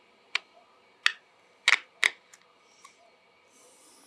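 Irregular sharp clicks, about six of them, from an opened QYT KT-7900D mobile radio as parts on its circuit board are pressed and tapped to find a loose solder joint behind its intermittent audio. A short hiss comes near the end.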